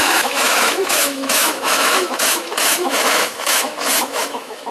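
Rice being husked by hand in a wooden mortar: a regular run of short swishing, grainy strokes, about two to three a second, as the husks are worked off the grain.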